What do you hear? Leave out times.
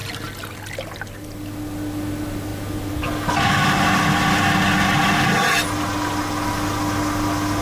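Vacuum toilet flushing.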